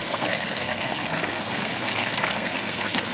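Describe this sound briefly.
Pot of pork and vegetable broth simmering.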